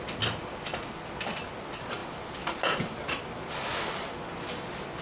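Kitchen clatter: scattered light clicks and knocks of jars, lids and utensils handled on a counter, with one sharper knock about three seconds in and a brief rustle about a second later.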